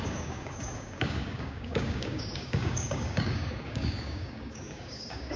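Basketball bouncing on a sports-hall floor during play: several thuds at irregular intervals.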